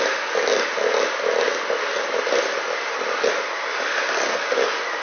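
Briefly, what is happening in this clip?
Electric hand mixer running with its beaters churning a thick batter in a metal bowl, with irregular clacks as the beaters knock against the bowl.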